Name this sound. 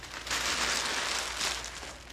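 cloth cover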